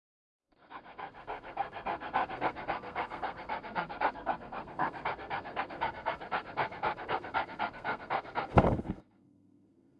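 Dog panting quickly and evenly, about five pants a second. It ends with a sharp click and cuts off abruptly.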